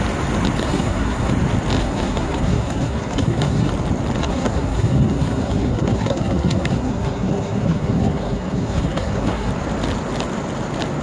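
Wind rushing over the microphone while riding a road bicycle, with steady tyre-on-road noise and scattered small clicks and rattles from the bike.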